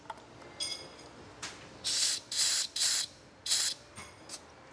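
A metallic clink with a short ring about a second in, then four short blasts of compressed air hissing in quick succession, from an air line or blow gun.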